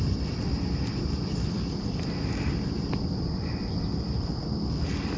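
Lakeside ambience: a steady low rumble with a constant high-pitched insect chorus above it, and a few faint short calls.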